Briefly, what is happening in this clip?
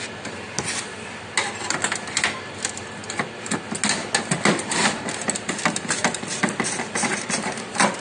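Irregular plastic clicks, snaps and knocks as an HP LaserJet printer's casing is pried and unclipped by hand.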